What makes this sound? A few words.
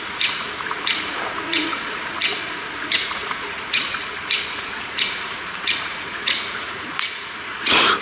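bird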